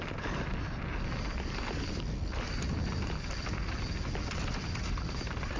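Mountain bike riding down a rough dirt downhill trail: tyres crunching over rocks and roots with many short rattles and clicks from the bike, over a constant low rumble of wind on the microphone.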